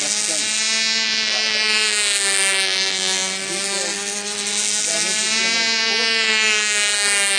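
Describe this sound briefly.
Small two-stroke glow engine of a control-line Brodak Ringmaster model plane running at full throttle in flight.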